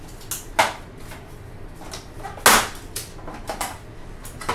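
Scissors snipping through plastic zip ties binding plastic footrest parts: several short, sharp snaps and clicks, the loudest about two and a half seconds in.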